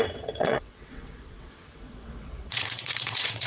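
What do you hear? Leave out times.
Bursts of crinkling and rustling handling noise, with two short sharp knocks between them.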